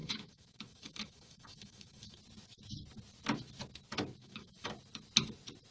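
Screwdriver working a screw at the edge of an old CRT TV's back cover: scattered irregular clicks and short scrapes, the sharpest click about five seconds in.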